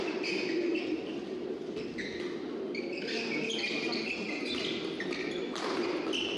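Badminton shoes squeaking on the court mat: many short, high chirps that come thicker from about halfway through, with a few sharp knocks and a steady murmur of the hall behind them.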